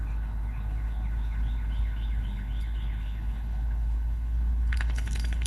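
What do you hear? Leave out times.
Outdoor ambience over a low steady rumble.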